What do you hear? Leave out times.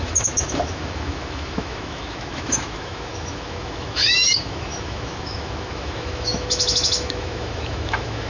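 European goldfinches of the large Carduelis carduelis major form calling: scattered short high chirps and twitters.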